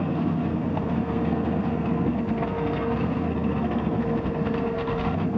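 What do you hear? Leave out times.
Formula Offroad race car's engine running steadily, heard from on board the car.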